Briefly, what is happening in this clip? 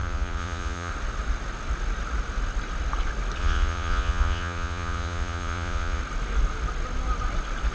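Canoe being paddled on a river: a faint, steady wash of water along the hull with paddle strokes, over a low steady rumble.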